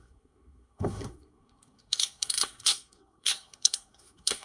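A single knock about a second in, then three quick runs of sharp clicks from ratchet crimping pliers squeezing a ring terminal onto a short wire.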